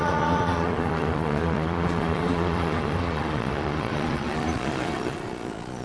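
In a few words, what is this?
train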